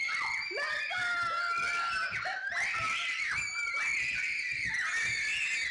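Girls screaming and squealing with excitement, several high-pitched voices overlapping, with laughter mixed in.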